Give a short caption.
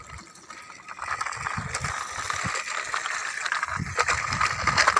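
Plastic toy trucks pushed slowly along rough concrete.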